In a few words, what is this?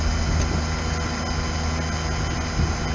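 truck engine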